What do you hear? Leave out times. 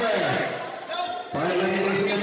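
Mostly a man talking, echoing in a large hall.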